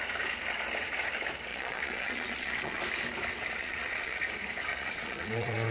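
Chicken pieces sizzling and bubbling in a covered frying pan, a steady hiss. Near the end a man's voice gives a short low hum.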